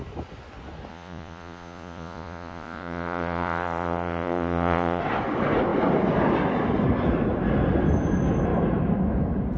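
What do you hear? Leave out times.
A small plane passes overhead with a droning engine tone that slowly falls in pitch.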